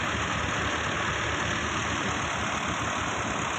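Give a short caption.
Fiat Ghazi tractor's diesel engine running steadily while it powers the hydraulic tipper raising the loaded trolley bed to dump soil.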